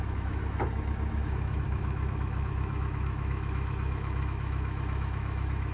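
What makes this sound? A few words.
telehandler engine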